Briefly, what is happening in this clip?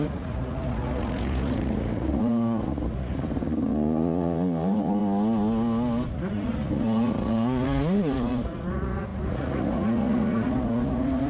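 TM Racing 125 MX two-stroke motocross engine under hard riding, revving up and dropping back again and again as the rider accelerates through the gears and shuts off for turns and jumps.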